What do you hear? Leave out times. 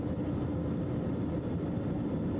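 Steady cabin noise of an Airbus A320neo airliner in flight: airflow rush and the drone of its CFM LEAP-1A engines, with a constant low hum under it.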